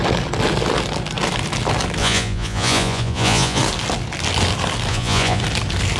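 Food packaging crinkling and rustling in irregular crackles as a delivered breakfast is unwrapped and handled by hand.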